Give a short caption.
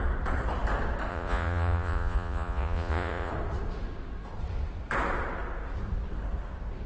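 Table tennis ball ticking in quick succession off the bats and table during a short rally.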